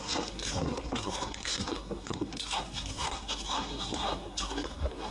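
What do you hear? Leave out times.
A block of coloured crunchy ice being bitten and chewed: an irregular, unbroken stream of sharp crunches and crackles.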